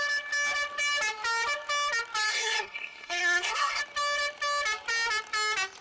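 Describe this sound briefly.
A short tune played in a buzzy, horn-like tone: two phrases of quick notes.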